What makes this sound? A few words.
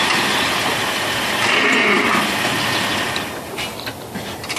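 car door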